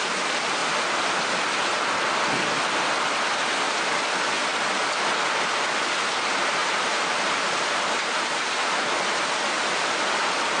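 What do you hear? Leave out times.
Steady rain pouring down during a thunderstorm, an even hiss without a break.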